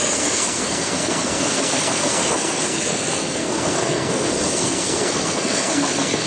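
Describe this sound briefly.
Freight cars of a mixed manifest train rolling past: a steady, loud rumble of steel wheels on the rails.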